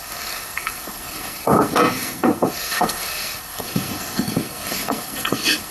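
Bent metal clamp bar and pine board handled on a wooden workbench: two sharp knocks about one and a half seconds in, then lighter clinks and clicks of metal against wood as the bar is pushed into a slot in the board.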